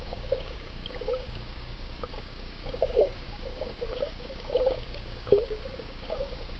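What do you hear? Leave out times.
Muffled underwater sound picked up through a camera's waterproof housing: faint, irregular gurgling and soft bubbly pops, with a few sharper clicks, over a low steady hum.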